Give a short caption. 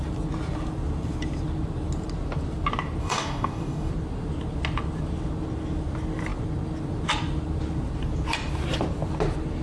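Scattered sharp clicks and knocks, about ten in all, as the plastic housing of a Singer 15-91 sewing machine foot pedal and its parts are handled and fitted together, over a steady low background hum.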